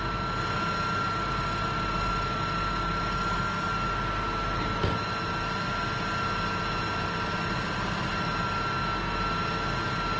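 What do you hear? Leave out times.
A machine running steadily.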